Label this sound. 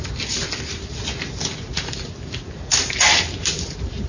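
hose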